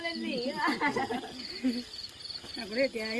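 Crickets chirping in a steady, even rhythm, high-pitched, under people talking.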